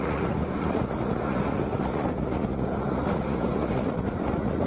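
Wind rushing over a helmet-mounted microphone on a moving motorcycle, with the Honda RS125 FI's single-cylinder four-stroke engine running underneath. It holds steady and loud throughout.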